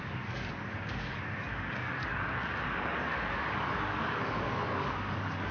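Outdoor noise: a steady rushing that grows louder in the second half, with light footsteps on paving.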